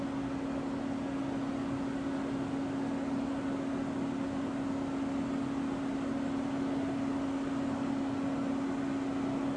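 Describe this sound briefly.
Steady drone from a parked jet airliner and its ground equipment at the gate.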